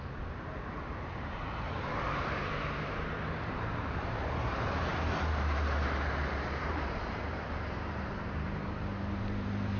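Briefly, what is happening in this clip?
City street traffic: several cars passing one after another over a steady low engine hum.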